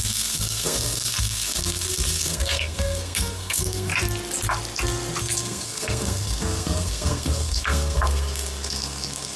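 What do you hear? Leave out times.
Salmon cubes sizzling and crackling in hot olive oil in a nonstick frying pan on medium heat, with tongs tapping and scraping the pan as the pieces are turned.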